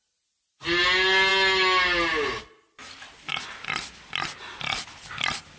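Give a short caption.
A run of different animal calls, one after another: about five short rising-and-falling calls, a buzzing call that breaks into rapid chattering, a short rising call and a long drawn-out call.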